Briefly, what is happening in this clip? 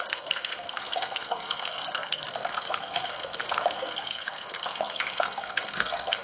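Small tabletop waterfall, its water lifted by a small pump, splashing steadily into its basin.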